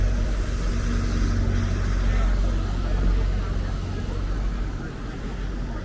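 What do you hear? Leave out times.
Busy city street: a steady low rumble of road traffic, with passers-by talking.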